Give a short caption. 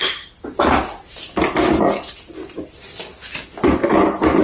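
Steel gear shafts and gears of a Honda PL3 manual transmission clinking and knocking against each other and the aluminium case as the countershaft and mainshaft are worked into place together. The clinks and clunks come irregularly.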